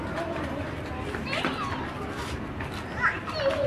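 Young children playing, with brief high calls and voices, and one sharp knock or slap about one and a half seconds in that is the loudest sound.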